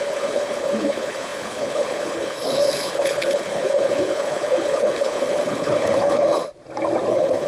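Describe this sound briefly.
Underwater sound of a scuba diver breathing through a regulator: recurring hissing breaths and gurgling bursts of exhaled bubbles over a steady low hum.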